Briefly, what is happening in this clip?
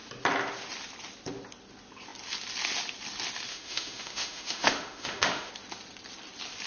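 Black plastic parcel wrapping and packing tape crinkling and tearing as the package is cut and pulled open by hand, with a few louder sharp crackles along the way.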